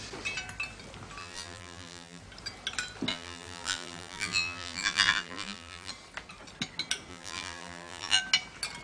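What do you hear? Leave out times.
Spoons clinking against soup plates and glassware at a dinner table: scattered light clinks, many with a short ringing tone.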